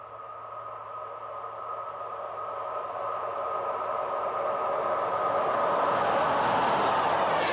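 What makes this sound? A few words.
train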